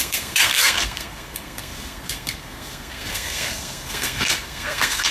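Nylon cable ties being zipped tight through their ratchet heads to fasten wire lattice panels: a couple of sharp clicks, then a short zipping rasp about half a second in, and more rustling and clicks around four and a half seconds in.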